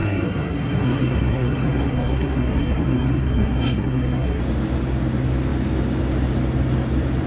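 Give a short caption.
Suzuki Carry's engine running steadily while driving, heard from inside the cab.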